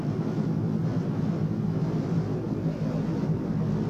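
The Chili River in flood, its muddy floodwater rushing in a steady, loud low rumble.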